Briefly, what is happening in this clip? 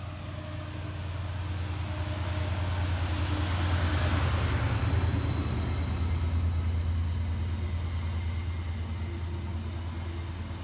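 Class 68 diesel-electric locomotive running past hauling a rake of Mk3 coaches.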